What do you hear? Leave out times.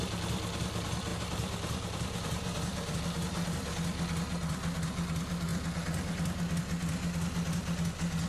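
Restored 1927 Husqvarna model 180 550 cc V-twin motorcycle engine running steadily at idle.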